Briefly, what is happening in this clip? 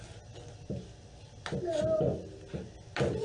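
Wooden puzzle pieces clacking and knocking against a wooden inset puzzle board and tabletop as a child handles and fits them in, in sharp irregular knocks scattered throughout.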